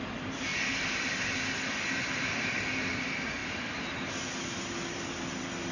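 117 series electric train starting to pull out of the station, with a steady low hum. A high hiss starts suddenly about half a second in and changes about four seconds in.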